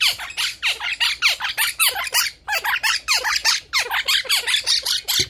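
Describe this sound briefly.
A quaker parrot tearing and shredding tissue paper with its beak, a crinkly rustling in quick strokes. A run of short rustles gives way, after a pause, to longer bursts of dense crinkling and tearing.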